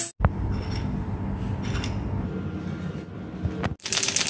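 An angle grinder with an abrasive disc grinds steel and cuts off abruptly within the first half-second. After a faint stretch, a brief high, rattling hiss comes from an aerosol spray paint can being shaken about four seconds in.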